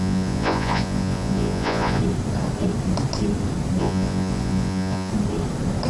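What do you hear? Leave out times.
Computer mouse clicking.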